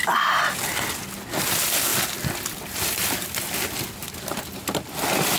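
Dry grass stems and twigs rustling and crackling as hands push through brush, in irregular bursts.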